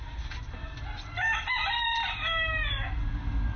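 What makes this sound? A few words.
rooster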